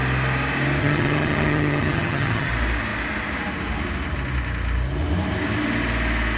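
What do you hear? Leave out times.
Jeep Wrangler TJ's 4.0-litre straight-six running with its serpentine belt removed, so the belt-driven accessories are stopped. It idles steadily.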